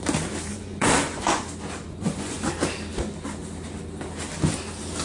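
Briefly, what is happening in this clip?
Cardboard shipping box being handled and opened: scattered knocks, taps and scrapes of the cardboard.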